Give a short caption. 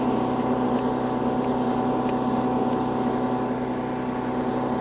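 Harbor Freight chipper shredder's small single-cylinder gas engine running at a steady pitch while it shreds pieces of 2x12 lumber.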